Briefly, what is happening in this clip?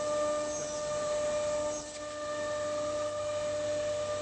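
Stylecnc S4 nesting CNC router's spindle running with a steady high-pitched whine while milling a wood panel. The whine swells and fades in places as the cutter moves.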